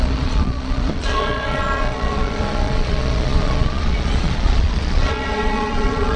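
A large church bell tolling slowly: two strokes about four seconds apart, each ringing on for over a second, over a steady low rumble of city traffic.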